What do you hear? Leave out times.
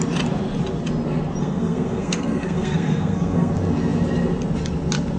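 Screwdriver working in the magazine catch of a Para Ordnance Warthog pistol: scattered light metallic clicks at irregular intervals, over a low steady hum.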